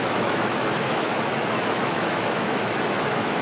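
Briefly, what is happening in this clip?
Steady interior noise inside a JR East E233-series electric train car: an even rushing hiss with a faint low hum underneath, holding level throughout.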